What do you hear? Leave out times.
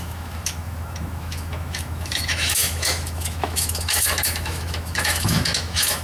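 Irregular metallic clicks and clinks of a wrench and screwdriver on a valve adjusting screw and lock nut of the Volkswagen Beetle's air-cooled engine, as the valve clearance is set with a feeler gauge.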